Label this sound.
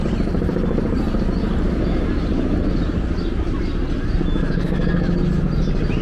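engine drone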